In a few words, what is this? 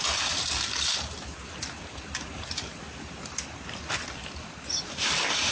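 aluminium foil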